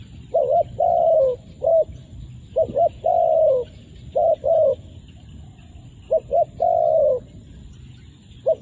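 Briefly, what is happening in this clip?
Spotted dove cooing.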